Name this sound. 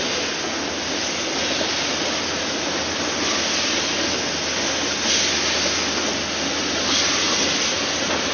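steam locomotive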